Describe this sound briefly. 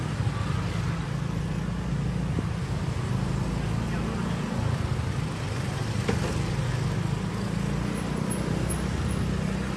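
Street traffic.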